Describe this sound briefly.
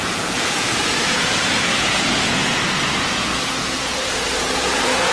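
Tosaden streetcar running in heavy rain: a steady rushing hiss of rain and running noise.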